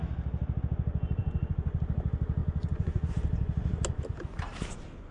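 Motorcycle engine idling, a steady low pulsing at about a dozen beats a second, fading out about four and a half seconds in, followed by a few light clicks.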